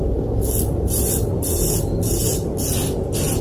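Safety razor with a Feather blade scraping through stubble in short strokes, about two a second, on a second pass over thin lather. The whiskers are plainly audible as the blade cuts, which the shaver takes as a sign the blade is getting dull and needs replacing.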